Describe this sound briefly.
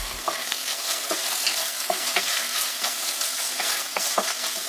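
Frozen green beans and spinach sizzling in a pot after olive oil is poured in.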